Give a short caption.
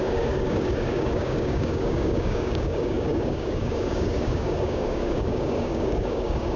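Wind rushing over the microphone of an action camera on a road bike moving at about 33 km/h: a steady, low rumbling noise with a faint tyre-on-road hum beneath it.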